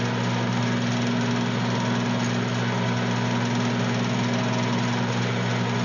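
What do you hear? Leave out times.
Milling machine running steadily with an edge finder in the spindle: an even motor hum with a faint higher whine.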